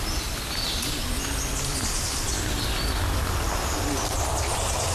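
Outdoor woods ambience: a steady low rumble with scattered high bird chirps over it.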